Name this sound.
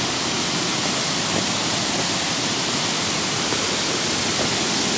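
waterfall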